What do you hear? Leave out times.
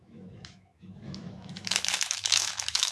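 Cadbury chocolate bar wrappers crinkling and crackling as they are handled and turned over by hand, in several bouts with short pauses between.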